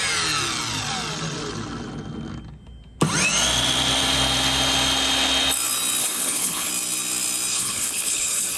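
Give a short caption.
Ryobi 18V cordless 184 mm mitre saw with a carbide-tipped metal-cutting blade. The motor is winding down.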